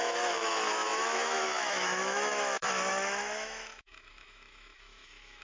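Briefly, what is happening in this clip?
Snowmobile engines revving hard, pitch rising and falling with the throttle, across several abrupt cuts.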